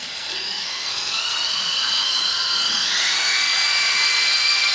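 Electric hammer drill spinning up from low to high speed without load: its motor whine rises over the first few seconds, steps up sharply about three seconds in, then holds steady at high speed.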